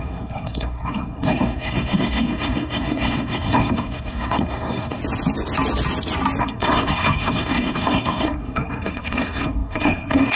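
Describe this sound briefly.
Hand wire brush scrubbing rust off a steel chain clamped in a vise, in quick irregular strokes.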